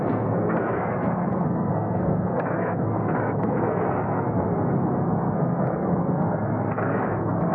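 Dense, continuous battle noise of gunfire and explosions over a steady engine drone, with a few short crackles.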